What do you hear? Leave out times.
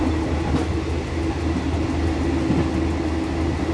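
Diesel locomotive running at speed, heard from inside the cab: a steady engine drone with wheels rumbling and clacking over the rails.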